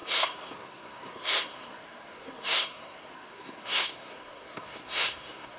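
Air pump inflating a PVC boat: a short rush of air with each stroke, five strokes at an even pace of about one every 1.2 seconds.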